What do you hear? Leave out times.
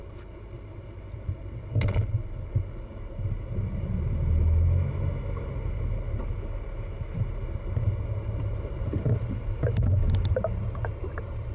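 Muffled underwater sound picked up through a waterproof camera housing: a steady low rumble, broken by a few sharp knocks and clicks.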